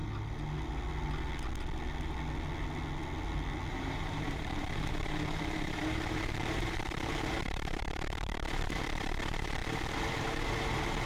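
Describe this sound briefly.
Ultralight aircraft engine and propeller running up to takeoff power.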